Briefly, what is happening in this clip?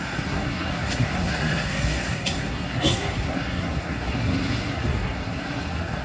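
Autorack freight cars rolling slowly past on yard track, their steel wheels giving a steady rumble with scattered sharp clicks and faint wheel squeal.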